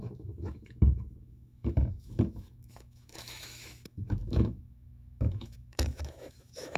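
Handling noise of a phone being set up to stand on its own: a series of knocks and bumps as it is moved and propped, with a rustling scrape about three and a half seconds in.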